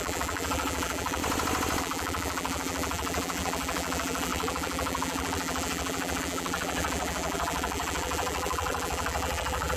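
Homemade walking power cultivator's single-cylinder engine running steadily with an even, rapid beat, under load as its tines till hard ground.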